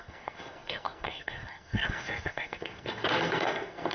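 A person whispering, with a few small clicks and knocks from a phone being handled.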